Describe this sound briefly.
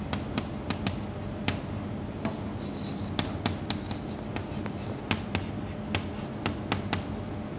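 Chalk writing on a chalkboard, faint: irregular sharp taps and light scratches as the letters are formed.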